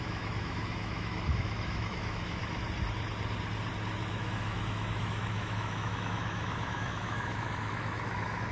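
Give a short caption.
Scania S450 truck's 13-litre six-cylinder diesel engine idling steadily.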